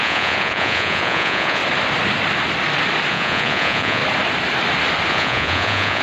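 Heavy rain with hail pouring onto a wet street: a dense, steady hiss. A car goes by on the wet road near the end.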